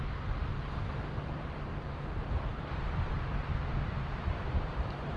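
Wind buffeting the microphone with a steady low rumble, over a constant hiss of surf breaking along the shore.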